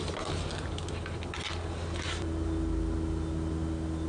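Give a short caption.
Paper cards and a clear plastic zip pouch being handled: scattered light taps and clicks, about a dozen, irregularly spaced, over a faint steady low hum.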